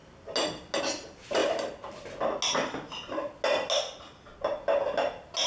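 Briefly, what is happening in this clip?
Metal spoon clinking and scraping against a glass bowl as it cuts boiled lamb's brain into small pieces.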